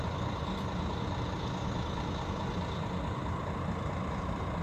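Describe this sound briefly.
Heavy vehicle engine idling steadily: a constant low rumble with thin, steady high tones above it.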